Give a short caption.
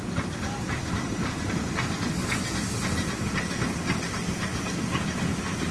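Ivatt Class 2MT 2-6-2 tank locomotive No. 41241 running past with its coaches, with a steady hiss and light clicking of wheels over rail joints.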